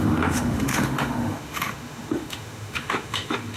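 Crunching as two people bite into and chew a hard, sugar-topped snack: a quick run of sharp cracks that thins out over the last couple of seconds.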